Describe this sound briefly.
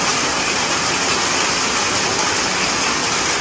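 Steady rain falling on wet ground, mixed with water splashing onto concrete as it pours off a person bathing in it.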